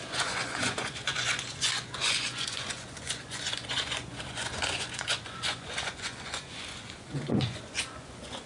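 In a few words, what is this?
crepe paper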